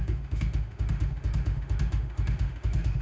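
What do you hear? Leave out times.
Harley-Davidson FLSTS Heritage Springer's 1340 cc Evolution V-twin engine running steadily, with an even, lumpy pulse and no revving.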